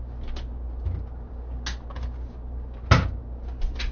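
Kitchen handling sounds as salt is fetched for the sauce: a few light clicks and one sharp knock about three seconds in, over a steady low hum.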